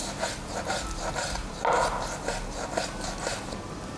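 Cleaver thin-slicing raw beef fillet on a wooden cutting board: quick, light strokes of the blade through the meat, with one loud knock of the blade on the board a little under two seconds in.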